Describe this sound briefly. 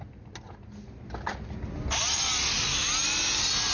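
Corded electric drill run in the air, not cutting anything.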